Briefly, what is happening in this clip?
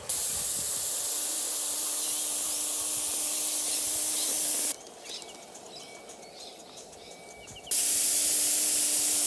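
Gauge 1 live-steam model locomotive blowing off steam.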